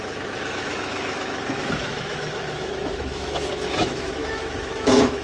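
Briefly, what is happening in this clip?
Kioti DK6010 compact tractor's diesel engine running steadily as its loader and pallet forks push and roll a large oak log.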